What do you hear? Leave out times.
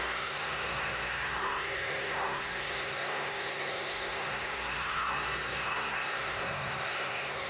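Corded electric dog clippers running steadily as they shave a dog's coat, their buzz wavering in pitch now and then as the blade works through the hair. A few sharp clicks come in the later part.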